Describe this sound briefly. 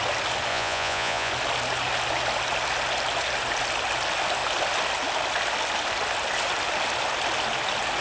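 Shallow, rocky stream flowing steadily over stones, a continuous rushing and rippling of water.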